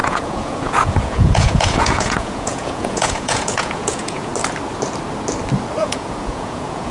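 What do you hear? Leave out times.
Airsoft guns firing, heard as sharp, irregular clicks and snaps.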